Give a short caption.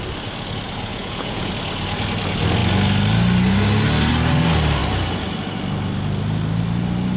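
Ford Fiesta Mk2 engine pulling away and accelerating through the gears.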